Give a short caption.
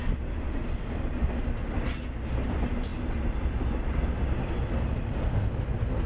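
Intermodal freight train's double-stack container cars and trailer flatcars rolling past close by: a steady rumble of steel wheels on rail with continual clicking and clatter from the wheels and couplings.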